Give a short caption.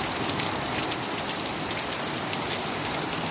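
Heavy rain falling steadily, a dense even hiss of drops splashing onto pavement, grass and standing water.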